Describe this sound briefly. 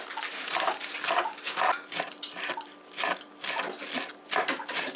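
Kitchen knife chopping cabbage and leafy greens on a wooden cutting board.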